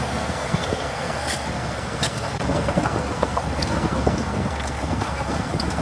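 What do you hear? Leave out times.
Shantui DH17C2 bulldozer's diesel engine running steadily under work, with scattered sharp clicks and cracks over it.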